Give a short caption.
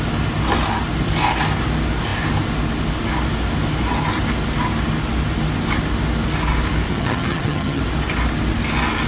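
Small metal spoon scraping and pressing kiwi pulp and seeds against a fine wire-mesh strainer, in many short, irregular strokes.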